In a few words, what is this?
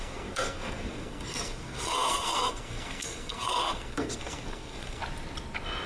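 ramen eating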